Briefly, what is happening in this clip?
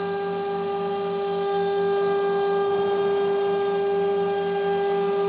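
CNC router spindle running with a steady high-pitched whine while its bit carves a relief pattern into a wood panel, with a hiss of cutting over it.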